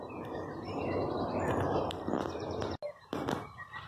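Outdoor ambience: a low rustling noise for about the first three seconds, a few sharp clicks, and faint bird chirps.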